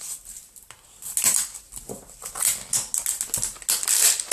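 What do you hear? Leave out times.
Scissors cutting open the plastic wrap of a sealed trading-card pack, with the wrapper crinkling.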